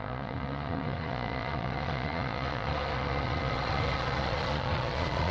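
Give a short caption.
Diesel-hauled Freightliner container train approaching, its engine and wheel rumble building steadily.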